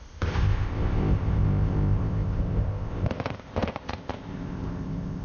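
Aerial firework shell bursting with a deep boom about half a second in, its low rumble echoing and rolling on for several seconds. Around three and a half seconds in comes a quick run of sharp cracks.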